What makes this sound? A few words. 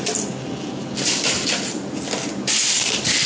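LEGO bricks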